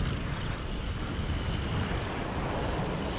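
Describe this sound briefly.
Ocean surf washing against a rock ledge, a steady low rumble with hiss, with no pauses or sudden events.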